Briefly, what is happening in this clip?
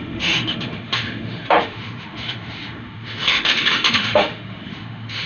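Aerosol spray paint can giving short bursts of spray hiss, several in a row, with two sharp metallic clicks.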